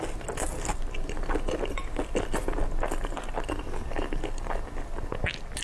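Close-miked chewing and wet mouth sounds of a person eating pan-fried pork buns, with light clicks of chopsticks against a glass sauce bowl and a bite near the end.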